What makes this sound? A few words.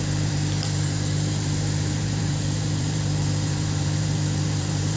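blower fan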